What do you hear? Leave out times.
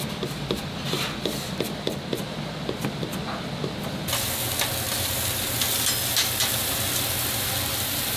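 Commercial kitchen work: a steady low hum with scattered light clicks and taps of utensils.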